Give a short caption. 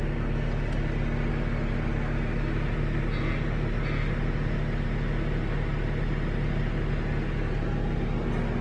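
Car engine idling steadily, heard from inside the cabin.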